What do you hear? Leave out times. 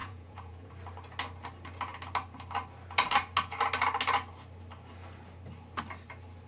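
Hard plastic clicks and rattles from a new plastic ballcock fill valve knocking in the porcelain toilet tank as its hold-down nut is threaded on from underneath.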